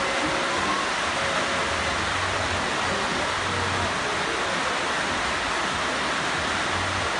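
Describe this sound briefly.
Heavy rain falling, a steady hiss.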